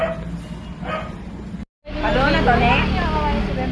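A young girl giving two short yelping cries. After a brief break, several overlapping voices chatter.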